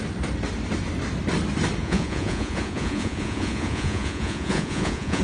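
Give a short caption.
Freight train of tank cars and covered hopper cars rolling past close by: a steady low rumble of wheels on rail, with a running stream of clicks and clacks as the wheels cross rail joints.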